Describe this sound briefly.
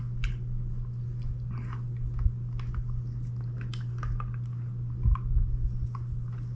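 Wet mouth sounds of a hard-candy lollipop being sucked: irregular small clicks and slurps as the cinnamon Toe of Satan sucker is worked against the lips and teeth, over a steady low hum.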